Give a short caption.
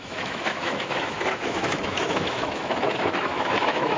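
Wooden-framed chicken tractor being dragged across grass and gravel.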